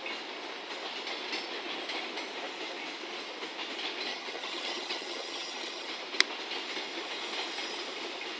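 Loaded container freight wagons rolling past, a steady noise of wheels on the rails, with one sharp click a little past the middle.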